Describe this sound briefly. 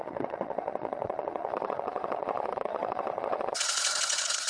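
Airsoft guns firing on full auto, a fast, steady rattle of shots.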